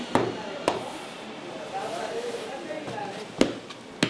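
Bread dough being kneaded by hand and slapped down onto a floured counter: three sharp slaps, one about a third of a second in, another about a second in, and one near the end. The dough is being worked to develop its gluten and is nearly fully kneaded.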